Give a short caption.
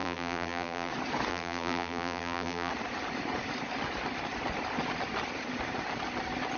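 Electric-hauled goods trains running side by side on parallel tracks: a steady rumble of wheels on rail with a steady locomotive hum running through it, and a few sharp clicks.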